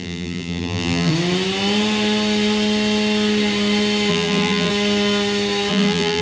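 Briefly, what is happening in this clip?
Small two-stroke chainsaw at full throttle, cutting into a tree trunk.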